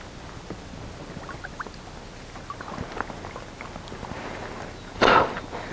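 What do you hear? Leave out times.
Oars working a small rowboat: faint drips and light knocks on the water and hull.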